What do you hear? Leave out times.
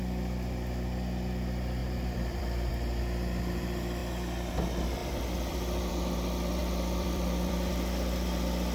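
Elgin Pelican street sweeper's John Deere 4039 four-cylinder diesel engine running steadily while the hopper is raised to dump its load.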